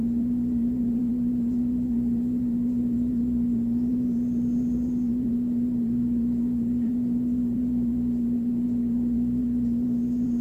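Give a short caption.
A steady low hum: one constant tone that does not change.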